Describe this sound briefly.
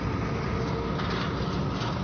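Engine and road noise from inside the cab of a vehicle driving along a highway, a steady loud drone with air rushing in through an open window.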